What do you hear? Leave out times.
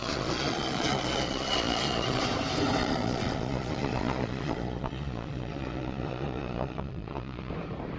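Airbus A321 jet airliner climbing out after take-off, its twin turbofan engines at take-off power.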